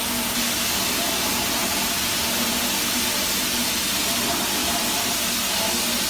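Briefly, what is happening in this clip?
Steady machinery noise in a forging shop: a constant loud hiss with a low hum underneath, unbroken and with no press strokes or impacts.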